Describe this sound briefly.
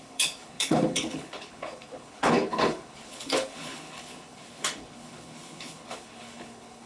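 Metal tripod light stand with a boom arm being handled and raised.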